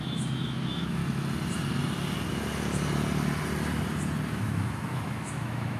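Road traffic: a passing vehicle's low engine and tyre rumble that swells about halfway through and then eases. A faint high tick repeats about once a second.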